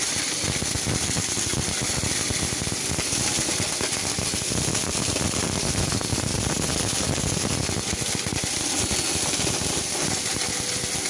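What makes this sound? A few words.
vacuum cleaner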